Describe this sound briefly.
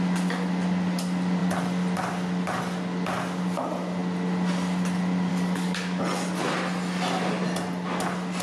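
A meat cleaver chopping blocks of frozen fish on a wooden board: repeated sharp, irregular knocks as the blade strikes through the ice-hard fish into the wood, over a steady low hum.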